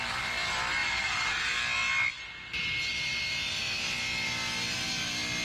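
Table saw cutting along a wooden board, with a thin steady blade whine over the cutting noise. The sound drops away briefly about two seconds in, then carries on the same.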